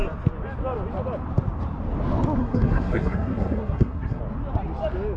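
A football being passed and kicked between players, a few sharp strikes of foot on ball scattered through, under the chatter of players' voices.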